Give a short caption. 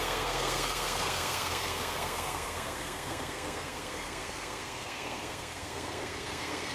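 Vehicles fighting for grip in slushy snow.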